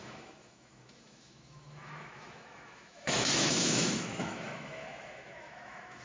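Boxing gloves striking a heavy punching bag: a loud impact about three seconds in that dies away over the next second or two.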